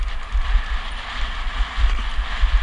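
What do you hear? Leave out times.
Mountain bike descending a rocky dirt trail: tyres rolling and crunching over loose stones, with a few faint knocks from the bike. Wind buffets the microphone throughout.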